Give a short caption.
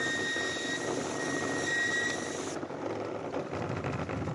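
Pressure-washer spray hissing against a plastic lawnmower wheel and spinning it up.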